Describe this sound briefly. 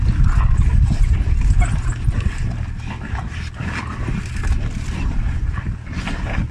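A pack of African wild dogs feeding together on a carcass, giving scattered short, high-pitched squeaks and whimpers over a steady low rumble.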